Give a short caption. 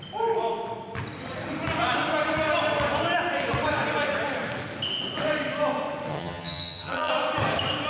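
Game sound of a basketball being dribbled and bounced on a hardwood gym floor, with players' voices calling out indistinctly, all echoing in a large hall.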